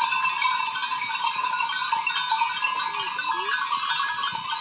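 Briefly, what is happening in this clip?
Many goat bells jangling and clanging at once on a herd of walking goats.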